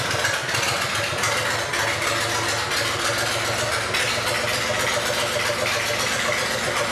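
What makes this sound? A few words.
motorcycle engine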